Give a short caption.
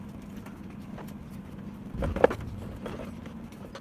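Metal parts of a disassembled LMM-6 outboard motor clinking and knocking as they are handled in a vise. The knocks are irregular.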